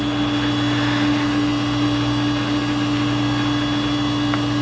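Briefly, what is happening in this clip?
Steady electrical hum of a desktop computer booting into Windows XP.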